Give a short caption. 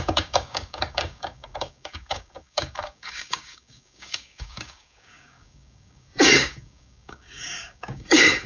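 Typing on a computer keyboard.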